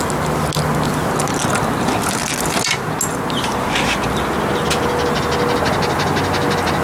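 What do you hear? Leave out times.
Small dogs panting after a walk.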